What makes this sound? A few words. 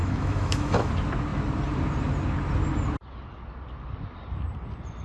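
engine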